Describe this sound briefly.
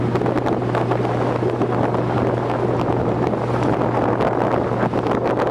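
Motorboat engine running steadily under way, a constant low drone, with wind buffeting the microphone over it.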